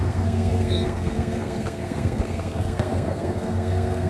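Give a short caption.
A motorboat's engine running steadily with an even drone.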